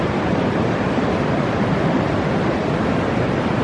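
A mountain creek rushing: a steady, fairly loud wash of running water.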